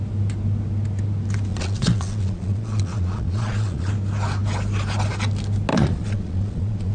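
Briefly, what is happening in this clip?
Cardstock and patterned paper being handled, slid and rubbed.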